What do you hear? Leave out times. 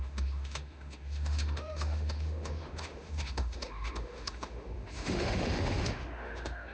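Fancy pigeons cooing.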